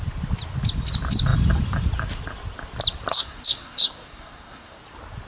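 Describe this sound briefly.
Common goldeneye ducklings peeping.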